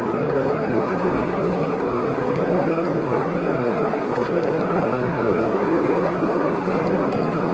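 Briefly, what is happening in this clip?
Steady road noise from inside a truck cruising at highway speed: an even engine drone mixed with tyre noise, holding the same level throughout with no change in speed or load.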